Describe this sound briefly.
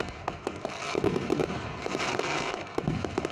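Aerial fireworks shells bursting in a continuous barrage.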